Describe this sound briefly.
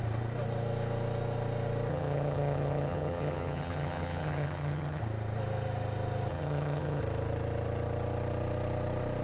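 Honda Rebel 500's 471 cc parallel-twin engine running steadily while the bike is ridden.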